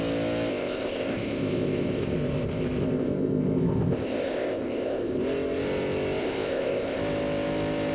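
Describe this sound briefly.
Street stock race car engine heard from inside the car at racing speed.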